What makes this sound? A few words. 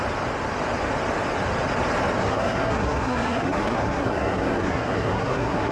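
ambient noise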